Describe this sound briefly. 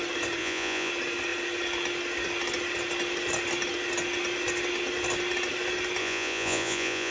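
Electric mixer beating egg whites into meringue in a bowl.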